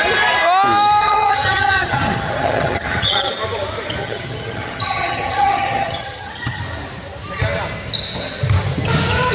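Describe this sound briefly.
A basketball being dribbled and bouncing on a hardwood gym floor during a game, among players' and spectators' voices calling out.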